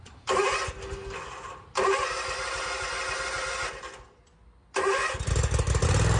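52-inch zero-turn mower's engine cranked on the starter three times. It catches on the third try, about four and a half seconds in, and settles into a steady run. It starts now that the blown fuse has been replaced.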